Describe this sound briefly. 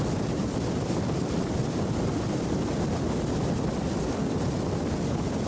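A 90 hp outboard motor pushing a small open motorboat at speed, steady and loud, mixed with wind buffeting the microphone and water rushing past the hull.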